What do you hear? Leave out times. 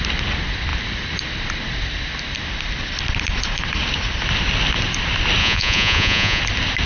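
Wind buffeting the microphone over the steady hiss of rough surf breaking on a sandy beach in a storm. Scattered sharp ticks and clicks run through it.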